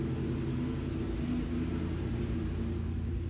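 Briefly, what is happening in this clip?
Supercharged V8 of a 2003 Ford Mustang Mach 1 running steadily, with no revving.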